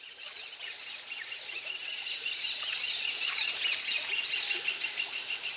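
A dense chorus of birds chirping and insects trilling, growing steadily louder.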